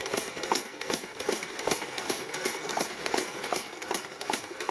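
Nerf Mega Mastodon, a fully automatic battery-powered flywheel blaster, firing a continuous burst of Mega darts from its rotating drum. Its flywheels run with an even, rapid clatter of about six beats a second that starts abruptly and cuts off near the end.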